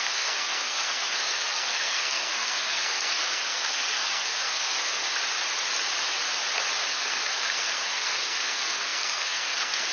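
Light rain falling on the water: a steady, even hiss with a few faint ticks, the sharpest about seven seconds in.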